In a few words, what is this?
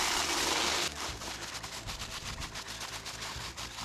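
power tool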